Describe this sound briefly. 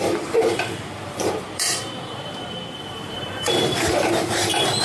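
Metal spoon scraping and clinking against a steel kadhai while stirring thick semolina cooked in milk, which is soaking up the milk and thickening.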